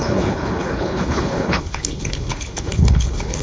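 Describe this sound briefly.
Cats licking wet boiled-chicken paste from the tip of a squeezed plastic bag: quick, wet tongue clicks and smacks in a rapid run.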